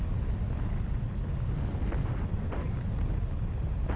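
Loud wind buffeting the camera microphone as an e-bike speeds downhill at about 45 mph, a steady rushing roar heaviest in the low end.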